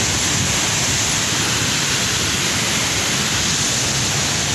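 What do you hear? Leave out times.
Waterfall rushing steadily into a pool.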